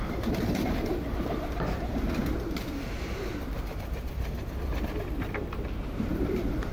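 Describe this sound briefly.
Domestic pigeons cooing, several low coos one after another, with a few faint clicks.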